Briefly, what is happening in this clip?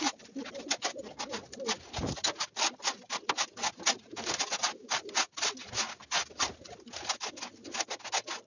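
Pigeons cooing in a loft, over a rapid, irregular scraping of a hand scraper dragged across the floor's dry droppings and bedding.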